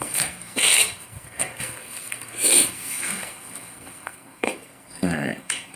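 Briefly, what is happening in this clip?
Border collie puppy moving about on a hardwood floor around a plastic cup, with scattered sharp taps and knocks.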